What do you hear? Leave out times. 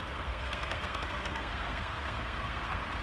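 Model trains running on a layout.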